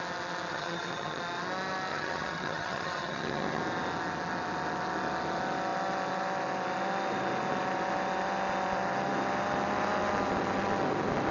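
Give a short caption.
Quanum Nova quadcopter's four electric motors and propellers whining, heard from a camera on the aircraft, the pitch of the whine shifting with throttle.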